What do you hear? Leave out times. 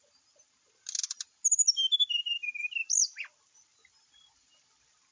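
Brown-chested jungle flycatchers (sikatan rimba dada coklat) singing.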